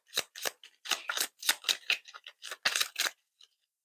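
A tarot deck being shuffled by hand: a quick, uneven run of crisp card snaps and slaps, about four a second.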